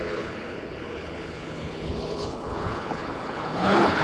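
Porsche 718 Cayman GTS 4.0's naturally aspirated flat-six running at steady revs, then rising in pitch and getting louder near the end as the car accelerates past, with road and wind noise.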